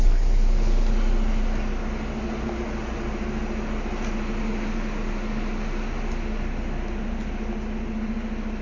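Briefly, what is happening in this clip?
City bus running.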